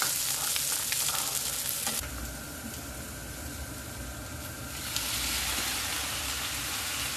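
Hot oil sizzling in a kadai as pieces of raw pork are tipped in from a bowl, a steady frying hiss over a low rumble. A brief clatter near the end.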